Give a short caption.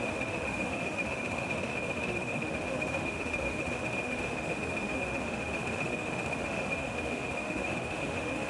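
English Electric Class 20 diesel locomotives running at low speed, their engines giving a steady high-pitched turbocharger whistle over the engine noise.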